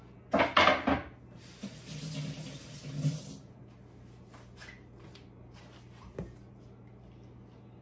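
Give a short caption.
Kitchen handling noise: scattered knocks and clatters of things being moved and set down.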